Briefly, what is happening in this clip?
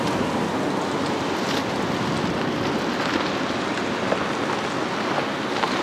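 Steady outdoor street noise: an even hiss of road traffic, with a few faint clicks.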